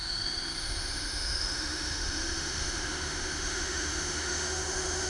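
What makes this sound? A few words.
RC helicopter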